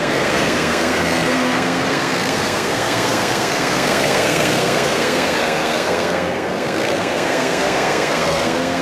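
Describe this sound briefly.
Several flat track racing motorcycles on a dirt oval, engines revving up and down as the riders slide through the turns.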